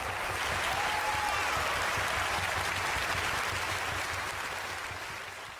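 Congregation applauding; the clapping holds steady, then fades out near the end.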